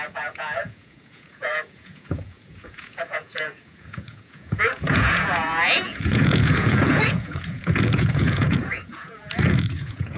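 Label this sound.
wind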